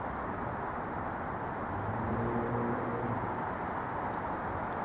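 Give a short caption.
Steady city street traffic noise.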